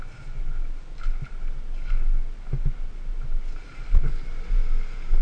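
Low rumble and irregular thumps from the camera being jostled as it moves along a rough dirt trail, with a faint steady high whine underneath.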